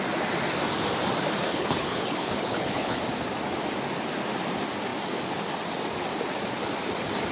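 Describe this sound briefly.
Shallow mountain stream rushing over rocks, a steady wash of water.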